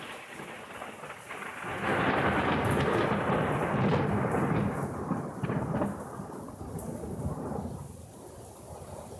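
Loud thunder after a lightning strike: the rumble builds for about two seconds, stays at full strength for about four, then rolls on unevenly and fades.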